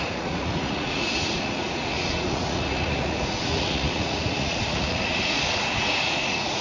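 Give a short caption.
Airbus A320-232's IAE V2500 turbofan engines running at taxi power: a steady rushing noise with a thin, high, continuous whine.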